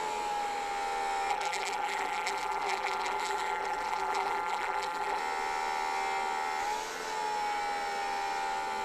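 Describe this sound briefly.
Small electric motor and fan of a handheld cordless blower running with a steady hum.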